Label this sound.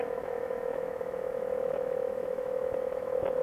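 aircraft engine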